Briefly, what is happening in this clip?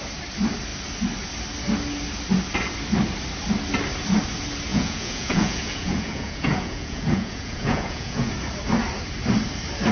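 LMS Fairburn 2-6-4T tank locomotive 42073, a two-cylinder steam engine, working slowly.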